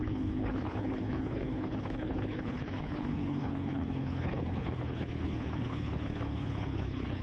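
KTM 390 Adventure's single-cylinder engine running on the move, heard from the bike itself; the engine note drops to a lower pitch about three seconds in.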